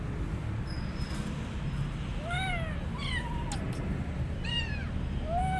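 A young kitten meowing four times, short high-pitched calls beginning about two and a half seconds in.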